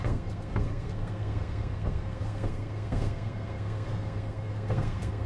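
Sandstorm wind buffeting a plywood guard tower: a steady, loud rumble with a few short knocks and rattles from the shaking structure, over a faint steady hum.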